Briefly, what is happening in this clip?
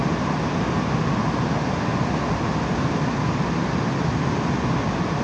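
Steady rushing noise on a Boeing 787's flight deck in flight: airflow past the fuselage and engine noise, even and unchanging.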